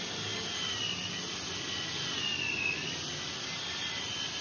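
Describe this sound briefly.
Electric rotary car polisher running against a car door's painted panel, buffing dull, faded paint.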